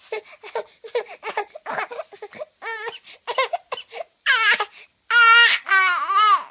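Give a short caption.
Five-month-old baby babbling in short bursts.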